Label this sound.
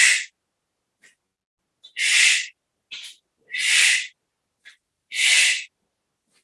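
breathing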